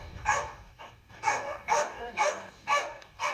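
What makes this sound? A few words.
dog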